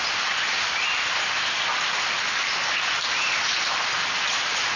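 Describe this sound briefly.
Steady rain falling, with scattered nearby drops heard as small ticks.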